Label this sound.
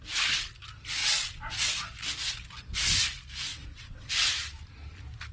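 water pump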